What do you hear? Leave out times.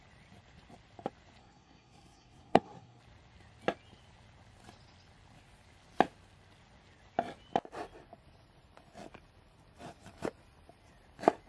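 Large knife chopping on a wooden cutting board.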